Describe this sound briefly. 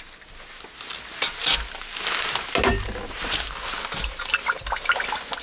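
Water poured from a coiled hose spout into a metal cooking pot, among repeated clunks and knocks of gear being handled.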